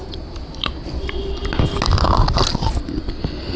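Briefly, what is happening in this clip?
Biting and chewing a white slate cube right at the microphone.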